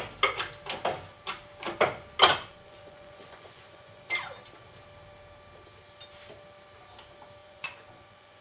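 Sharp metal clinks and knocks of steel half-shaft parts being handled and set on the steel bed of a hydraulic workshop press. About ten come in quick succession at the start, then two single knocks later.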